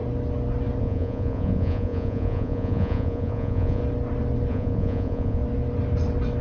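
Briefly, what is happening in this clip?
Room tone: a steady low hum with a faint held tone, and a few faint soft clicks.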